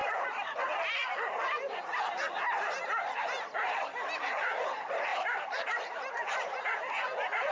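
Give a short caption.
A pack of hunting dogs yelping and barking over one another in a dense, unbroken chorus.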